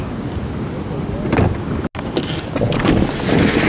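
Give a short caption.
Handling noise and sharp clicks and knocks inside a car, in several short clips that cut off abruptly.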